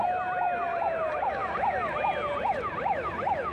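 A siren-like noisemaker wailing in the arena crowd, its pitch swinging up and down about twice a second, with a second, higher wail overlapping it. Near the start a held tone sounds for about a second, sliding slightly down.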